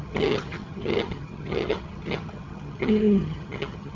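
A person chewing a mouthful of food close to the microphone, chews about every two-thirds of a second. About three seconds in comes a short hum of her voice that falls in pitch, the loudest sound here.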